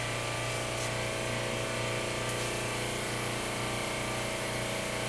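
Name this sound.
air compressor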